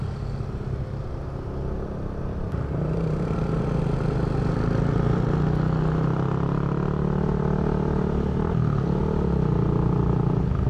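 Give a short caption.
Single-cylinder engine of a Yamaha motor scooter under way, with road and wind noise.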